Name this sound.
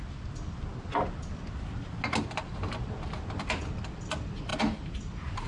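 oil filler cap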